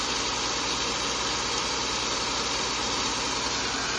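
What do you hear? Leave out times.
A pump engine running steadily with water gushing from a pipe onto wet sand in a barge's hold, one even, continuous sound.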